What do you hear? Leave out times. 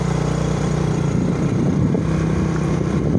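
Small motorcycle engine running under way, its note rising and falling several times as the throttle is opened and eased, over a steady rush of wind and road noise.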